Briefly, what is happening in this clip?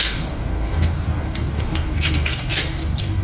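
Small metal and plastic parts clinking and rattling as steel rods, nuts and plastic spacers are handled and set down on a tiled floor, with irregular scattered clicks over a steady low rumble.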